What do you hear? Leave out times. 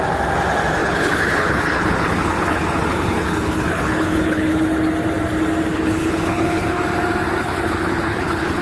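Kirovets K-700 tractor diesel engines running under load while towing through mud.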